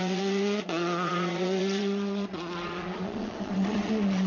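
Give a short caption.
A series of Citroën DS3 rally cars with turbocharged four-cylinder engines accelerating hard out of tarmac corners. Engine pitch climbs in steps through quick gear changes, dropping on downshifts for the bends, with tyres squealing and skidding.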